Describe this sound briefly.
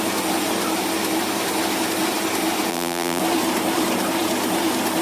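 Banknote sheet-processing machine running, printed sheets moving fast under its guide wheels: a steady machine whir with a constant hum.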